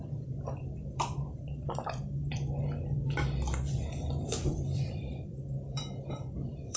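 Close-miked drinking and eating sounds: a glass of water drunk from and set down, then a metal spoon clinking and scraping against a ceramic plate of fried noodles. The clicks come irregularly over a low steady hum, and a sharp clink near the end is the loudest.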